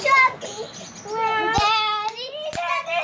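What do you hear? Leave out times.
Young children's high voices singing and shouting excitedly as they play.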